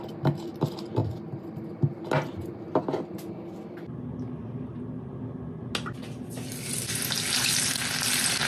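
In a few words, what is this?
frying fish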